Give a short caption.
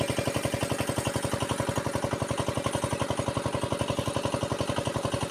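An irrigation pump's engine running steadily at an even speed, with a fast regular beat and a steady hum over it.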